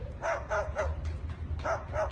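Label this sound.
cockatoo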